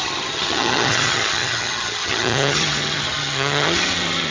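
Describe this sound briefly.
The 2016 Ford Mustang EcoBoost's 2.3-litre turbocharged inline-four is revved while parked.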